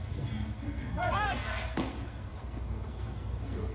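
A baseball smacks into a leather glove on a catcher's throw down to second base: one sharp pop about two seconds in. Just before it comes a short shout that rises and falls in pitch, over general chatter from the field and stands.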